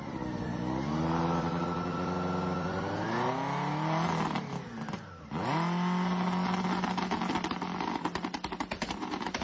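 Turbocharged snowmobile engine revving: its pitch climbs and falls a few times, drops sharply about five seconds in, then is held steady and high with a fast stream of crackling pops before falling off near the end.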